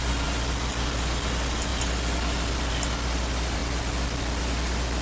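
Steady low hum with hiss over it, unchanging throughout, with no other events: the background noise of the sermon recording during a pause in speech.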